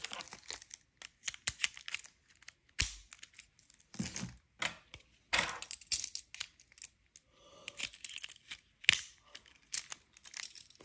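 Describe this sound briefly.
A Toyota 2019 Camry smart key fob and a ring of metal keys being handled and set down on a wooden table.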